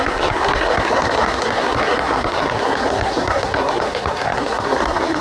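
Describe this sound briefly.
Audience applauding: the clapping breaks out all at once and keeps up steadily.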